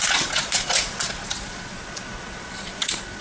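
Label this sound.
plastic bag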